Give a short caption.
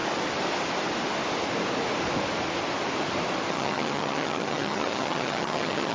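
Pacific Ocean surf breaking and washing over a flat, rocky shoreline: a steady rush of water.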